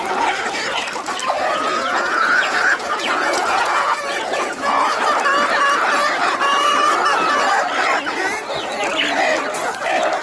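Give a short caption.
A flock of hens and roosters clucking and chattering continuously as they crowd in to feed, many calls overlapping.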